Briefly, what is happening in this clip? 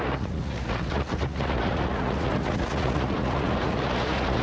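Wind buffeting a helmet-mounted camera's microphone on a downhill mountain bike at speed, over the noise of knobby tyres on a dirt and gravel trail. The bike rattles and knocks over bumps throughout.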